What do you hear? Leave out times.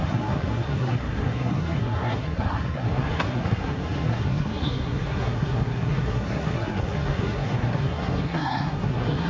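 Steady low rumble of busy road traffic.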